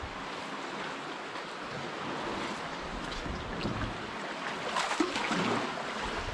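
Ocean swell surging and splashing against the rock walls of a narrow sea-cave channel around a canoe, a steady wash that builds louder about four and a half seconds in.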